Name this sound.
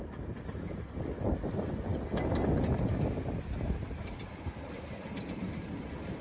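miniature train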